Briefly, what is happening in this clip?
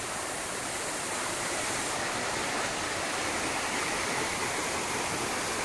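Muddy storm floodwater rushing in spate down a barranco (ravine watercourse), a steady, unbroken torrent of turbulent water.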